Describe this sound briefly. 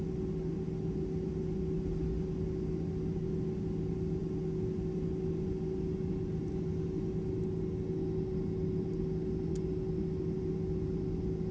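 Steady cabin drone of a Boeing 767-300ER taxiing on idling turbofan engines, a constant low hum with a steady rumble underneath.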